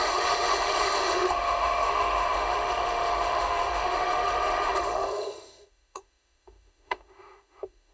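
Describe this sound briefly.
Vintage Lesto Scintilla metal lathe running while a twist drill in the tailstock bores into a spinning aluminium workpiece.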